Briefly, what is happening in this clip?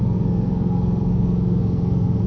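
Cessna 150's Continental O-200 four-cylinder engine and propeller droning steadily in flight, heard from inside the cockpit.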